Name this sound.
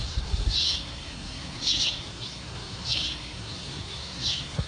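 cat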